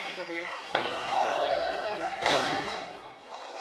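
A wrestler slammed onto the ring mat: a sharp knock about a second in, then a heavy crash about two and a half seconds in, the loudest sound here. Crowd voices shout and chatter in a large hall throughout.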